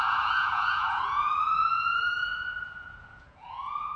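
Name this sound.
siren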